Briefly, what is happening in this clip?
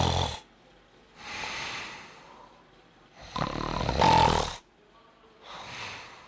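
A girl fake-snoring for comic effect.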